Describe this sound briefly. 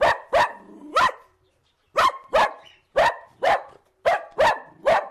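A dog barking in short runs of two to five barks with pauses between.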